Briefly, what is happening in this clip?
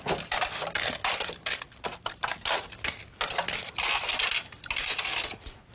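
Cash register keys being tapped and money handled: a run of quick, irregular clicks and rustles.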